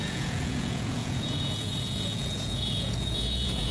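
Gas brazing torch flame burning steadily with a low rumble while a diamond segment is heated and brazed onto a core drill bit. A thin, high steady whistle grows louder about halfway through.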